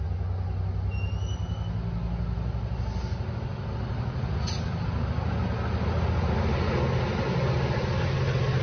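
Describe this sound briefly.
A Metra commuter train's diesel locomotive running loud and steady with a deep drone as it pushes the train along the platform, with a few short sharp hisses of air.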